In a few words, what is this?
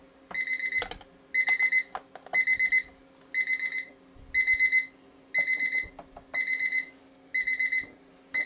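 timer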